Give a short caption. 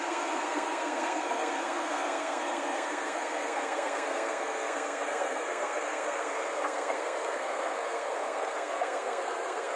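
Massey Ferguson tractor engine running steadily as it pulls a rotary tiller.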